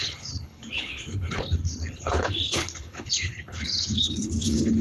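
Birds chirping and calling in short, scattered notes, over the soft rustle and thud of footsteps through grass.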